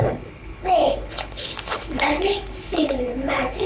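A child's voice talking, with a single sharp knock just after the start.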